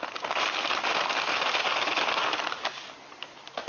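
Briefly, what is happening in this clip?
Cane sugar pouring from a crinkly packet into a glass jar of frozen aronia berries.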